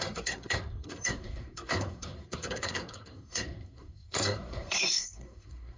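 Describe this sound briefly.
Hand-work at a gas boiler's control valve: irregular metallic clicks, taps and scrapes of a flare wrench and fittings as the copper thermocouple line is routed and its nut tightened into the valve.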